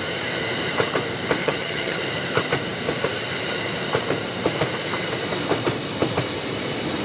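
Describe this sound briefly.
E001 series 'Train Suite Shiki-shima' passing, its wheels clicking in pairs over the rail joints.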